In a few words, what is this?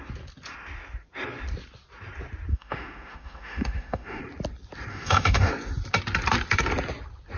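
breathing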